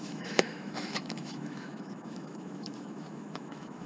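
Small scrap parts being handled in gloved hands: one sharp click under half a second in, then a few fainter light clicks and taps, over a steady low background noise.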